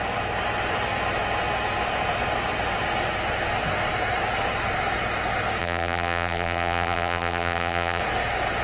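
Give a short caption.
Electric heat gun switched on.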